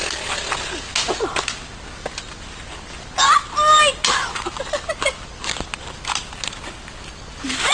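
Toy cap gun firing a handful of sharp, scattered cracks, two close together near the start and the others spaced a second or more apart. A short voiced cry comes about three and a half seconds in, and loud voices near the end.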